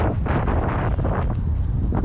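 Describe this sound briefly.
Strong wind buffeting a body-worn action camera's microphone.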